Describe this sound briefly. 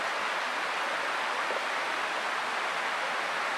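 Shallow stream and small waterfall running over rocks.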